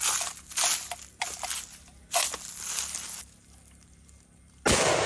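A single rifle shot from a Lee-Enfield No. 4 Mk1 firing .303 British, about five seconds in, the loudest sound here, its echo dying away over more than a second. A few lighter clicks and knocks come before it.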